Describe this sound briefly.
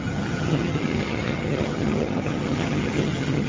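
Freight train of tarpaulin-covered wagons rolling past close by. The wheels clatter steadily over the rails, with some high wheel squeal.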